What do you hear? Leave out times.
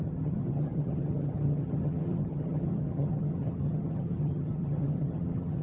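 Steady low rumble inside the cabin of a Boeing 777-300ER in cruise: engine and airflow noise, unchanging throughout.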